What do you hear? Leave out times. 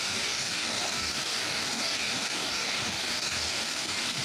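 Steady rush of a waterfall, broken by four brief dropouts.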